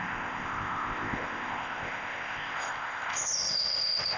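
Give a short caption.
Eurasian blue tit singing.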